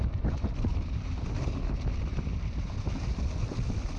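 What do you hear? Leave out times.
Wind buffeting an action camera's microphone, over the rumble of a hardtail mountain bike's tyres on a bumpy dirt trail, with frequent knocks and rattles from the bike over rough ground.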